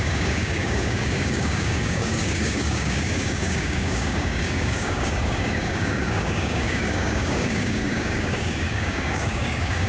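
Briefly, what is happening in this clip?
A long Florida East Coast Railway freight train's cars (tank cars, hoppers and trailers on flatcars) rolling past at speed: a steady heavy rumble with rhythmic wheel clatter on the rails.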